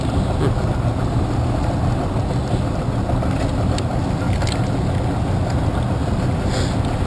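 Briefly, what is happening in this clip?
Small boat's motor idling steadily as the boat creeps along a crab trotline.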